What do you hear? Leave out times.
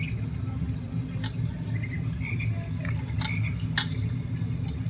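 Short, faint high-pitched chirps and squeaks scattered through, with a few sharp clicks as the hanging play-gym toys are batted and grabbed. All of this sits over a steady low hum.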